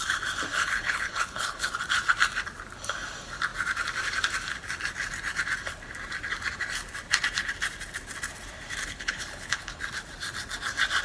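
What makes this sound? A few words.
toothbrush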